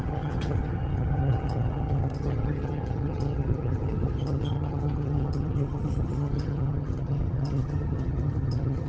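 Heard from inside a moving vehicle: a steady low rumble, with faint whining tones that slide slowly in pitch and scattered light clicks.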